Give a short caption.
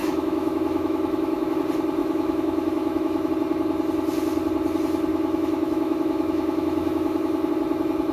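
Air compressor running steadily with an even motor hum.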